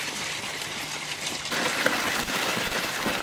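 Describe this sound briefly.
Ransomes horse plough cutting a furrow.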